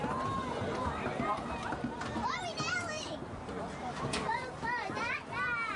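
Overlapping, indistinct shouting and chatter of players' and spectators' voices, with clusters of high-pitched calls about halfway through and again near the end.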